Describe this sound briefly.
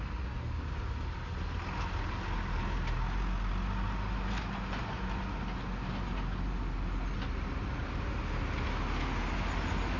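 Diesel engines of heavy lorries running with a steady low rumble as trucks move slowly past at close range.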